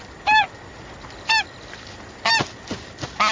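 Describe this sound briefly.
White domestic goose honking.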